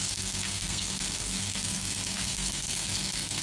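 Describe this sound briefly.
Green chilies in a spiced onion-tomato masala sizzling in oil in a wok: a steady hiss with frequent small crackling pops. A low steady hum runs underneath.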